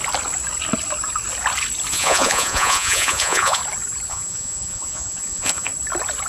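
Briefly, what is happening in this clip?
Shallow stream water sloshing and splashing as a person wades through it and works a net in it, with a soft trickle of running water in the quieter stretch between.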